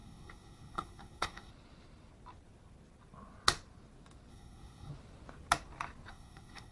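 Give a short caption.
Scattered sharp clicks and knocks from hands working the open action of a Portuguese 1904/39 Mauser rifle while pulling an orange plastic chamber flag out of it. About seven separate clicks, irregularly spaced.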